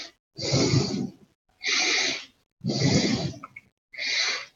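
A person's quiet breathing close to the microphone: five short breaths about a second apart.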